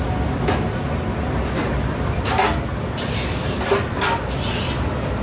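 Busy kitchen clatter of dishes and utensils, several short knocks and clinks spread through, over a steady low hum.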